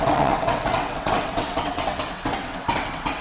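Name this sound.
motorcycle engine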